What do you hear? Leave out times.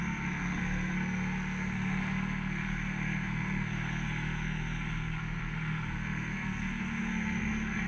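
Ducati ST3s V-twin motorcycle engine under way, heard from the bike itself, with a steady running note.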